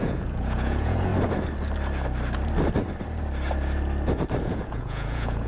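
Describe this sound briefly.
Honda Grom's 125 cc single-cylinder engine pulling hard up a steep, rocky trail, its revs rising and falling several times as the rider works the throttle, with knocks and scrapes from loose rock under the tyres.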